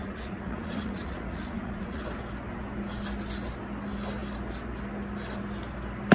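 Sharpie felt-tip marker drawing short strokes on watercolour paper, a faint scratching. A single sharp tap near the end.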